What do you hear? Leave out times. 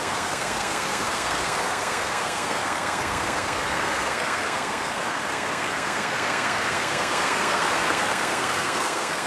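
Wind blowing across a field of grass and flowers.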